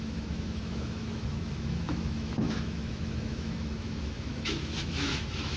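A single thump about two and a half seconds in, then brief rustling and scraping near the end as a jute sack of green coffee beans is opened and handled, over a steady low machine hum.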